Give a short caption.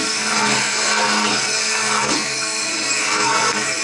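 Handheld immersion (stick) blender running steadily in a glass bowl of thin cake batter.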